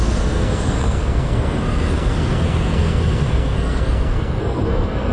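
Steady rumble and hiss of wind and tyre noise from a moving Xiaomi Mi 1S electric scooter, with road traffic around it.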